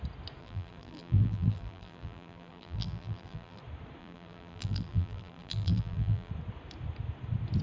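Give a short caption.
Uneven low rumbling handling noise with several light, sharp clicks scattered through it, as small parts of a car brake light switch are handled and fitted by hand.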